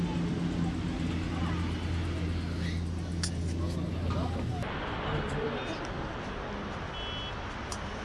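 Steady low mechanical hum of a cable car station's drive machinery while a gondola runs through the station. The hum cuts off suddenly about four and a half seconds in, and a rougher outdoor city background follows.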